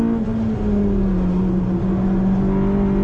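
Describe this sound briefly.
Honda Civic race car's B-series VTEC four-cylinder engine running at high revs under hard driving, heard from inside the cockpit.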